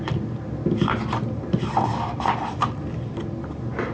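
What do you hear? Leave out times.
Paper worksheet and laminated mats being handled on a tabletop.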